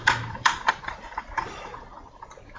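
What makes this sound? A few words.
power supply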